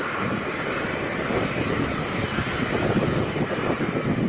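Airbus A380 jet airliner taking off at full thrust, its four jet engines giving a steady jet noise with a heavy low rumble.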